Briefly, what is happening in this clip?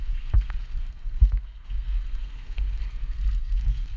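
Mountain bike ridden fast down a dirt woodland trail: a steady heavy rumble of tyres and rushing air, with sharp knocks and rattles from the bike over bumps several times.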